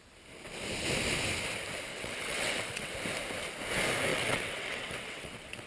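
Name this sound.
wind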